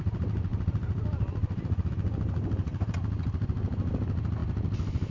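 ATV engine running steadily at low revs, with an even, fast pulsing note.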